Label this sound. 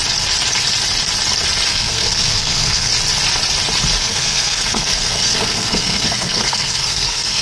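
boiling soup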